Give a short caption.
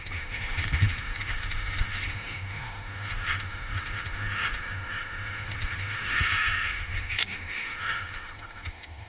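Snow hissing and swishing under a rider sliding and turning down a powdery slope, with low wind rumble and thumps on the microphone.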